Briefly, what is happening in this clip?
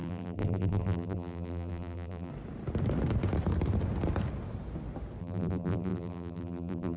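Fireworks going off in a large display.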